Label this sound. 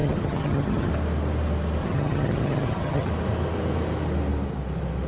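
skid steer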